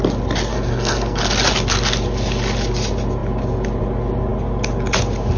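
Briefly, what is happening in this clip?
Handling noise of a zip-around Loungefly wallet being turned over in the hands.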